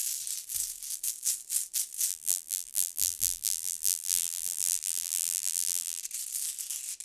Sound effects > Objects / House appliances
Handling marbles
Me playing with a small bag of crystal marbles, swishing them around. Recorded with the integrated microphones on a Zoom H5, stereo settings.